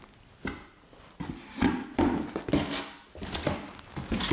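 Cardboard moving boxes being handled and their flaps folded, giving an irregular series of knocks and thuds, several close together around the middle.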